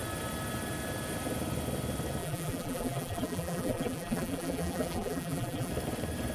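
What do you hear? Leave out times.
Helicopter heard from inside the cabin on the approach to land.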